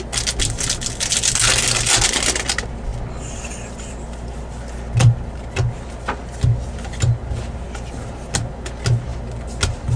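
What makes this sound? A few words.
trading cards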